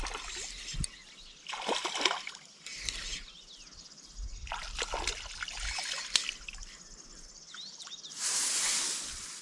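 Water splashing and trickling in short irregular bursts as a small hooked chub is brought in at the river's edge, with a longer splash near the end.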